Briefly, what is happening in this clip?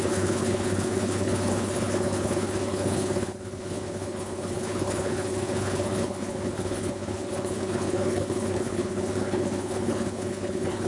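A wooden river tour boat's engine running steadily under way.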